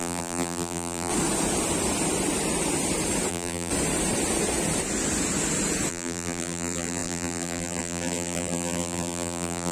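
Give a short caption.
Small waterfall, about six feet high, pouring onto rocks: a steady, unbroken rush of falling and splashing water.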